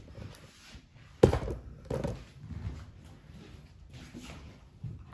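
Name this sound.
airsoft rifle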